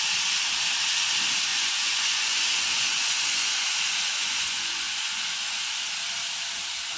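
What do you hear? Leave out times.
A 24-hole commercial ice cream cone baking machine hissing loudly and steadily.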